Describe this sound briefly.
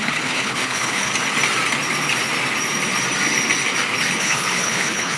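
OO gauge model train hauling tank wagons around the layout: a continuous rattle of small wheels on the rails.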